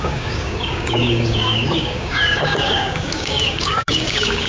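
Small birds chirping over and over, short falling notes, with water splashing as raw mangoes are rubbed and turned by hand in a metal basin.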